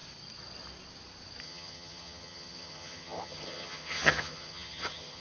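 Steady high-pitched drone of insects, with a single sharp click about three and a half seconds in.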